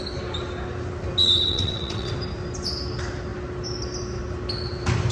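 Sneakers squeaking on a hardwood gym floor in short high chirps, with a sharp thump about a second in and another near the end, over a steady low hum.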